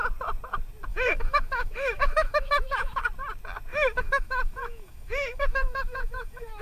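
Geese honking in rapid runs of short calls, several bursts with brief pauses between them.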